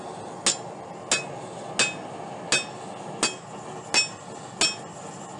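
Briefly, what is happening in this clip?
Hand hammer forging steel rebar on a Doyle steel anvil.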